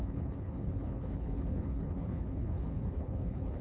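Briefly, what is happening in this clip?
Inside the cabin of an Airbus A320-family jet on final approach: a steady low rushing roar of airflow and engines, with a humming engine tone that fades and returns a few times.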